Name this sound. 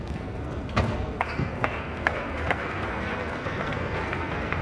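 crowd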